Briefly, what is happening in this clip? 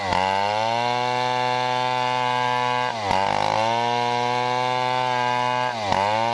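Stihl chainsaw at full throttle, ripping lengthwise through a large coconut palm trunk.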